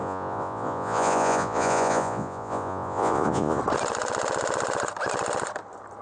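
Airsoft guns firing full-auto in five short bursts of rapid, evenly spaced clicking shots. The last two bursts are the longest.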